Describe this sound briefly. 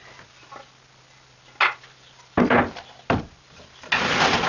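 Pieces of wood being handled.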